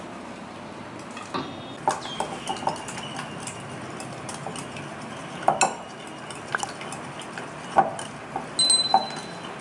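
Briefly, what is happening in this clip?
A spoon clinking and tapping against a bowl at irregular intervals while working salt into cracked raw eggs.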